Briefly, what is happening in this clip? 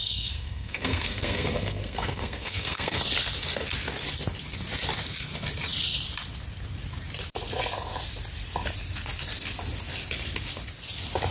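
Scattered rustling, snapping and crackling of hands and feet working through dry forest litter while picking wild mushrooms, over a steady low rumble on the microphone.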